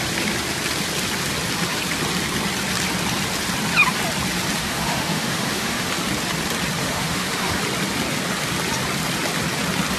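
Steady splashing and pouring of water-play fountain jets into a shallow pool. About three and a half seconds in comes one short high squeak that falls in pitch.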